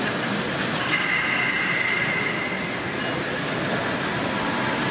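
Tram running on its track with a steady rolling noise, and a high wheel squeal from about one to two and a half seconds in.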